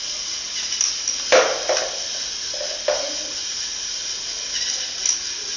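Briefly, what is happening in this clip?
LEGO Mindstorms NXT pitching machine swinging its motor-driven beam arm at a rolling ball, set off when its ultrasonic sensor detects the ball.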